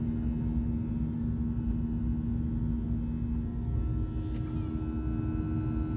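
Jet airliner cabin noise during the climb after takeoff: the steady, loud rumble of the engines and airflow, with a steady engine hum over it. A second, slightly higher hum comes in about halfway through.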